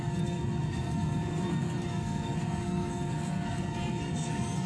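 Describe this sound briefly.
Airbus airliner's jet engines and airflow heard inside the cabin during the landing roll.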